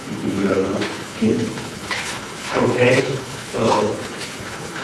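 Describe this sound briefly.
Speech only: people talking in a meeting room.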